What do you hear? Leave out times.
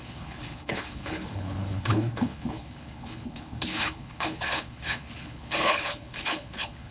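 Ground meat with diced peppers and onions sizzling in a cast-iron skillet, with a slotted spatula stirring and scraping it against the pan.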